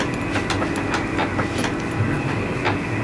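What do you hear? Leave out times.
Irregular small clicks and rustling of copper braid strands from a coax cable being twisted together between the fingers into a single wire, over a faint steady hum.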